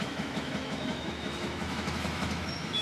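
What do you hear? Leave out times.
ATUL ice-gola shaving machine running with a steady, fast, even rattle.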